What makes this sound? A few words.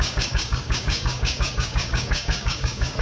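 engine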